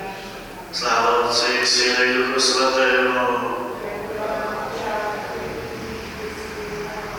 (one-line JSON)
{"title": "saint Vojtech Church, All Saints day", "date": "2011-11-02 18:01:00", "description": "inside the church during the celebration of the All Saints Day", "latitude": "50.08", "longitude": "14.42", "altitude": "206", "timezone": "Europe/Prague"}